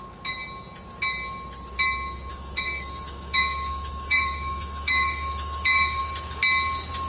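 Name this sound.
train bell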